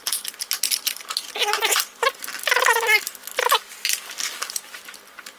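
Clicks and small rattles of plastic and metal parts as the side cover of a cheap petrol chainsaw is opened and taken off, with two short squeaks about one and a half and two and a half seconds in.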